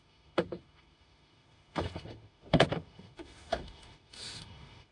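A few sharp knocks and clunks of fishing rods and gear being handled on a boat, the loudest a little under three seconds in, followed by a brief hiss.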